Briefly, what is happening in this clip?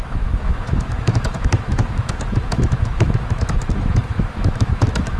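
Typing on a computer keyboard: a fast, uneven run of keystroke clicks over a steady low rumble.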